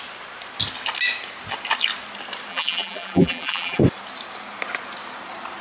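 Eating sounds: a metal fork clicking and scraping against a ceramic bowl of fried rice, with quiet chewing. There are two soft low thumps about three and three and a half seconds in.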